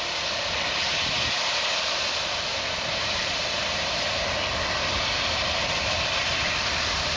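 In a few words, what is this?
jet airliner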